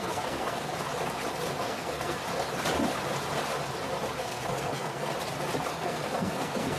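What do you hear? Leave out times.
Steady rush of running water.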